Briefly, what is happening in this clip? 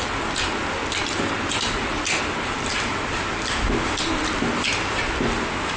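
People eating rice and curry by hand: soft wet chewing and mouth clicks, and fingers squishing and mixing rice on the plates, with irregular small clicks throughout.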